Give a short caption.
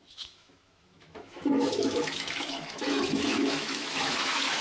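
Toilet flushing.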